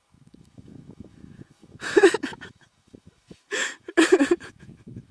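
A person gasping and grunting with effort while climbing, two loud strained breaths about two seconds in and again around four seconds in.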